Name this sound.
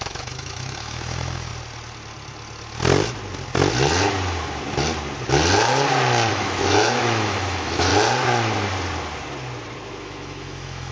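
car engine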